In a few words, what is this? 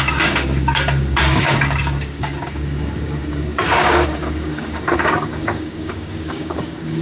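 steam locomotive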